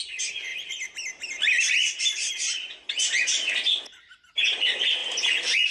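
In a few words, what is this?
cockatiel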